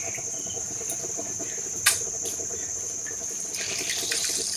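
Crickets chirring steadily, with faint sloshing and squelching of hands washing mushrooms in a pan of water. A single sharp click about two seconds in.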